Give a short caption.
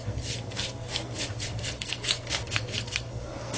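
A Gillette Fusion 5 five-blade cartridge razor scraping through lathered stubble, heard as a quick run of fine clicks with each stroke. A water tap runs loudly in four bursts to rinse the blade.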